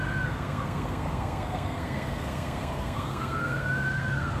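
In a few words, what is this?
siren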